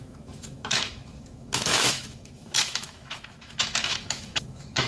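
A tarot deck being shuffled by hand: a string of short card-shuffling sounds, the longest and loudest about one and a half seconds in.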